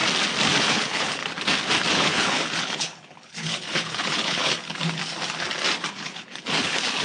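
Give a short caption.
Sweet-mix grain feed pouring from plastic feed bags into a wheelbarrow, with the bags rustling. It is a steady, rain-like rush broken by a few short pauses.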